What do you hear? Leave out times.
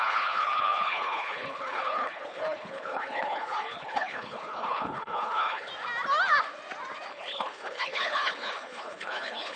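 Voices of players and spectators shouting and calling out across an open football pitch during a youth match, with many voices overlapping.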